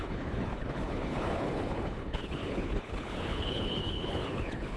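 Wind rushing over the scooter-mounted camera's microphone while riding, over the running engine of a Yamaha Aerox scooter; a faint thin high tone comes in for about a second near four seconds in.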